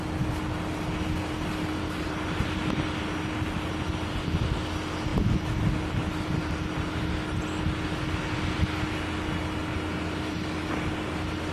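Wind buffeting the microphone outdoors, an uneven low rumble, with a faint steady hum underneath; no siren voice or tone yet.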